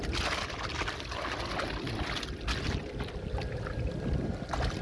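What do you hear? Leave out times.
Water splashing and sloshing as a mesh keepnet full of fish is hauled up out of the shallows, with several louder splashes, over a constant low rumble.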